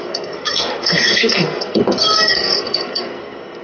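Ice clinking in a drinking glass of water: bursts of bright, ringing clinks, with a soft knock about two seconds in as the glass meets the table.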